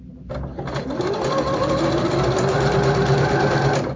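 Domestic sewing machine stitching bias binding: the motor winds up with a rising whine about a second in, runs steadily, and stops abruptly near the end.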